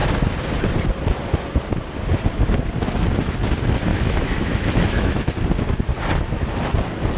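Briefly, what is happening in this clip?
Onboard sound of a Sodi RT8 racing kart's four-stroke engine running under load on a lap, with wind buffeting the microphone.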